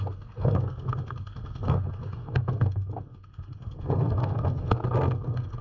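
Paintball markers popping in scattered single shots over a heavy low rumble of wind on the microphone. Near the end, a marker fires a rapid string of about a dozen shots a second for just over a second.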